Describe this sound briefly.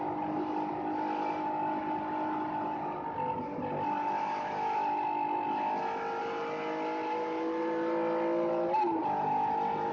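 Race car engine heard from inside the cockpit, pulling hard under load.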